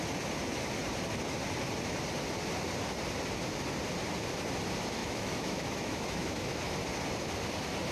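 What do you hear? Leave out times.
Rushing white water of a fast mountain river and waterfall: a steady, even rush of water.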